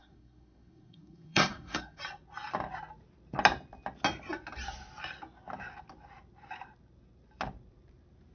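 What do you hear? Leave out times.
Metal spatula clacking and scraping against a copper-coloured nonstick frying pan as it works under a pancake to flip it. There is a quiet start.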